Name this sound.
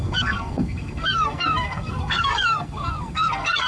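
birds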